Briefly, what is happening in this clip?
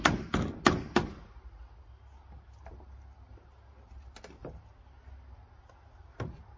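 Hammering.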